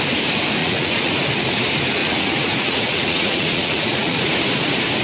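Steady rushing noise of a rain-swollen waterfall, with rain falling on the pool.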